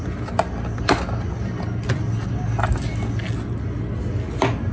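Plastic top cover of a Stihl MS661C chainsaw being pressed into place and its twist-lock knob turned: a few sharp clicks, the loudest about a second in and near the end, over a steady low hum.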